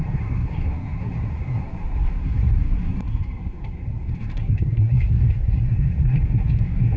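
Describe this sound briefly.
Cabin noise of an Airbus A330 on its landing roll: a steady low rumble of engines and wheels on the runway.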